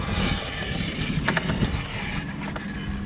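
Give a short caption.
Element RC Enduro Knightrunner 4x4, a 1/10-scale electric RC crawler, whining as it crawls while its tyres grind and scrabble over bare rock.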